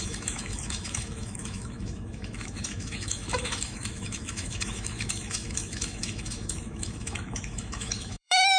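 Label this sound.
otter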